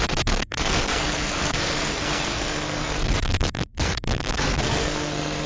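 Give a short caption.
Loud, even hiss of static from an analog FPV video receiver's audio channel.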